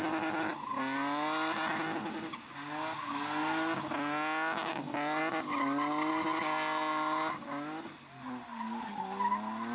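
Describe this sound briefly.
Car engines revved hard while drifting, the revs climbing and dropping again and again with the throttle. Tyres squeal and skid underneath.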